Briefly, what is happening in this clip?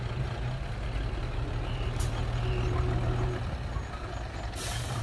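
Heavy dump truck's diesel engine running, working harder at times, with several short air-brake hisses.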